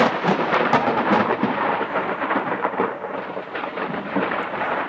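A long, loud roll of thunder in a thunderstorm, with many small crackles through it; it eases off a little in the middle.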